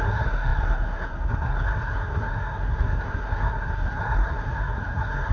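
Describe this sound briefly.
Motorcycle engine running at steady revs while riding, under heavy wind rumble on the bike-mounted camera's microphone.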